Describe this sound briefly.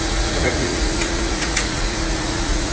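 Manual coil-spring compressor on a car strut being tightened with a ratchet wrench, compressing the spring further: a handful of sharp metal clicks, spread apart, over a steady hum.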